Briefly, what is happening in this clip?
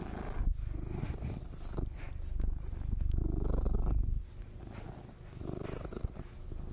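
A domestic cat purring continuously, a low rumble that swells and fades in slow cycles.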